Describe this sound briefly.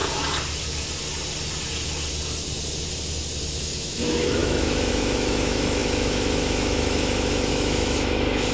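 Hypertherm 65 plasma torch on a CNC plasma table cutting steel sheet.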